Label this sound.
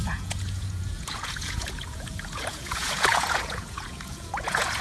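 water splashing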